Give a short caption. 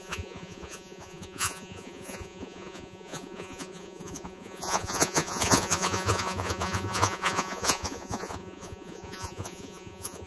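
Red Rock Deli potato chips being bitten and chewed: scattered crisp crunches.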